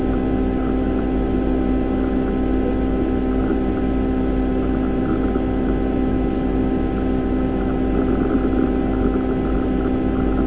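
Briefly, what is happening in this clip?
Steady droning hum made of several held tones.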